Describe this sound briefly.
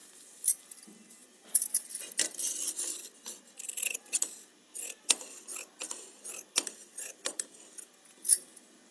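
Scissors snipping through cotton shirt cloth, with bangles clinking on the wrists of the hands doing the cutting: irregular sharp clicks and jingles, with soft rustles of the cloth being handled.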